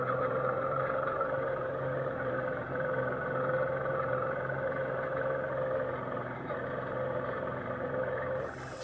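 Electric-converted Massey Ferguson 35 tractor's repurposed forklift motor and transmission running with a steady whine under load while pulling a two-bottom plow. Near the end the sound cuts abruptly to a quieter hiss with a thin high whistle.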